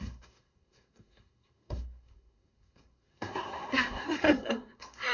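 Two soft knocks about two seconds apart, then, from about halfway, a high voice-like sound whose pitch slides up and down, over a rustling noise, for about a second and a half, and a short sliding call just before the end.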